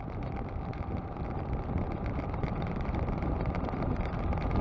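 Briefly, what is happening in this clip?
Motorcycle cruising steadily on the highway, heard from a camera mounted on the bike: wind rush and road noise over the engine, with a steady high whine.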